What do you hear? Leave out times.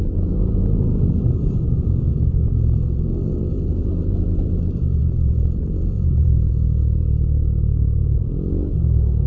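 Yamaha Aerox 155 scooter's liquid-cooled single-cylinder 155 cc four-stroke engine running under way, its pitch rising and falling as the throttle is opened and eased off several times.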